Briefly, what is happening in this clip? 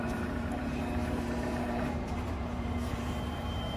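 Profax WP-1000 welding positioner's electric rotation drive motor and gearbox running, turning the table steadily: an even mechanical hum with a few steady held tones.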